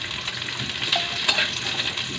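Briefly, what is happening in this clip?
Pork, garlic and ginger sizzling in hot oil in a metal wok, stirred with a metal spatula that scrapes and clicks against the pan at irregular intervals.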